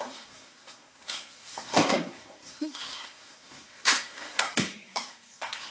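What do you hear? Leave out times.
Hockey sticks and pucks clacking during shooting practice: a string of sharp, irregular hits.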